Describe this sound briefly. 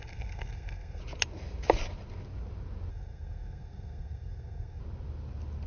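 Low, steady wind rumble on the microphone.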